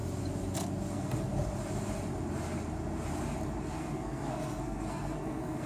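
Steady road and wind noise inside a moving car, with a low rumble and air rushing through the cabin. A single click about half a second in.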